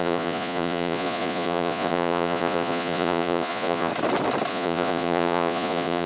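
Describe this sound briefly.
Small engine of a walking hand tractor (kuliglig) running steadily and loudly under load as it plows through grassy soil.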